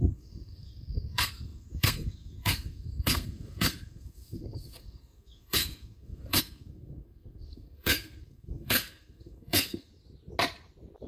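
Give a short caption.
Sledgehammer striking a steel wedge set in a freshly cut spalted beech log, to split it: about two dozen ringing metal-on-metal blows.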